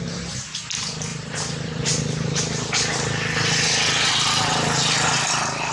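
Steady low engine hum, with a hiss that swells in the middle and then fades, and a few sharp clicks in the first half.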